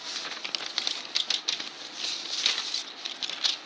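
Irregular rustling and crackling with scattered small clicks, like something being handled close to the microphone.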